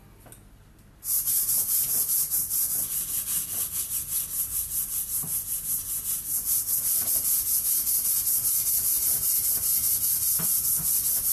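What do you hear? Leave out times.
The blackened outside of a metal cooking pan being scrubbed by hand with a cleaning paste, in quick, regular back-and-forth rasping strokes to scour off burnt-on black.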